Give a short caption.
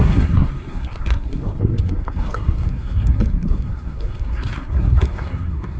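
Paddles dipping and splashing at the sides of a small wooden outrigger canoe, in uneven strokes, over a steady low rumble of wind on the microphone.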